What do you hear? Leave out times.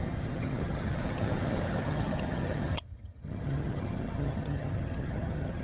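Low, steady rumble of a distant approaching freight train's diesel locomotives, mixed with wind on the microphone.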